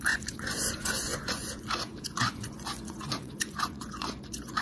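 A person chewing a mouthful of chewy stir-fried instant noodles close to the microphone: irregular wet mouth clicks and smacks, with a short hiss about a second in.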